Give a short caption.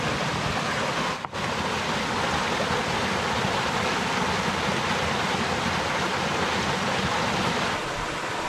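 Rushing water of a mountain valley stream.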